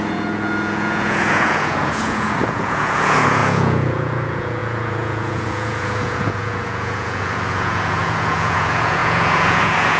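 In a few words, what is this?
road traffic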